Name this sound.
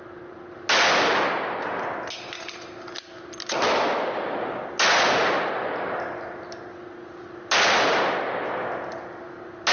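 pistol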